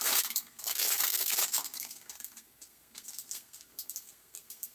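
Clear plastic bag crinkling and rustling as it is handled to get a new cap out. The crinkling is loudest in the first two seconds, then thins to faint, scattered rustles.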